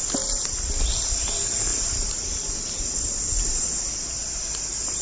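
Steady, high-pitched chorus of insects trilling without a break, over a low rumble.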